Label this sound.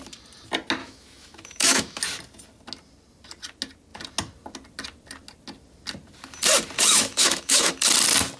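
power drill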